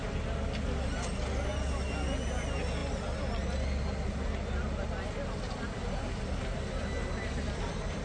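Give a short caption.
Diesel engines of heavy earth-moving machines running steadily with a deep rumble, under the indistinct chatter of a crowd of people.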